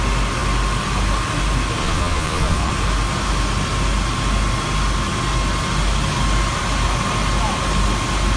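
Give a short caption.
Fire engines' engines and pumps running hard to drive their water monitors, with the spray of the jets hissing over it, an uneven low rumble and a steady high whine throughout.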